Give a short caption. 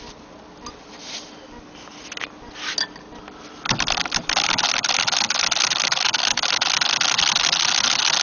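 1870 Maxfield Agenoria sewing machine stitching through fabric.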